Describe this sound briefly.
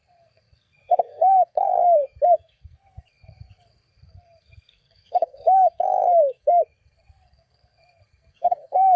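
Spotted dove cooing its territorial call.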